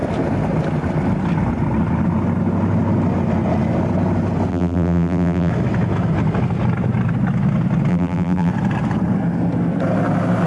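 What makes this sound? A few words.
car engine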